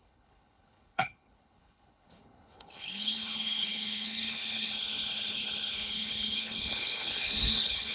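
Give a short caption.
Handheld battery milk frother's small motor whining at a steady pitch.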